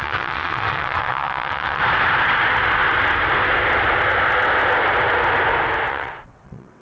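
Boeing 787-10 Dreamliner rolling out after touchdown on a wet runway: a loud, steady jet roar mixed with the hiss of spray. It cuts off sharply about six and a half seconds in, leaving faint wind noise.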